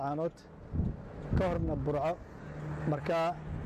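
A man speaking in short phrases over the low noise of a car on the road, with a single low thump about a second in.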